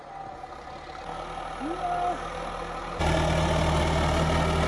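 Tractor's diesel engine running steadily as it pushes snow with a front plough blade. It is faint and distant at first, then loud and close from about two and a half seconds in.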